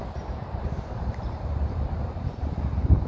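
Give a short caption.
Wind rumbling on a phone microphone outdoors, uneven and low.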